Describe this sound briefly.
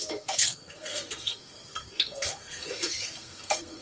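Metal spoons clicking and scraping lightly against steel plates as two people eat, in scattered faint clicks.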